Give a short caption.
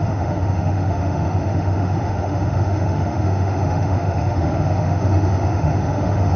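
Kartar 4000 combine harvester running while harvesting: a steady diesel engine drone with a constant low hum, slowly growing louder as the machine comes closer.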